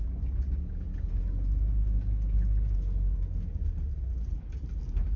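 Light-truck motorhome driving along a country road, heard from inside the cab as a steady low rumble of engine and tyres.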